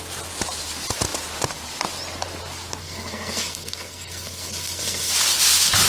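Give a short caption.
Sheep bleating over a rustle of straw bedding, with scattered sharp clicks and ticks.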